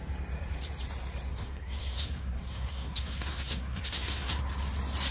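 A monofilament cast net and its lead-sinker hem being gathered up and dragged over gravel: irregular scraping, rustling and crunching. A low steady rumble runs underneath.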